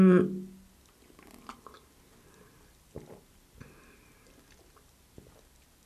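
A brief voiced sound right after a sip of beer, then faint lip smacks and small mouth clicks close to the microphone as the beer is tasted.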